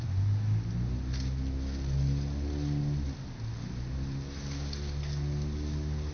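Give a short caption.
A dog chewing a cooked pork trotter on concrete, with a few sharp crunches of bone, over a loud low drone that rises and falls in pitch in two long swells.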